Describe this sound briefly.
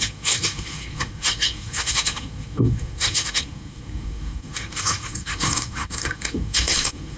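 Scissors snipping through the netting of a mesh stress ball: short, sharp cutting clicks in irregular clusters.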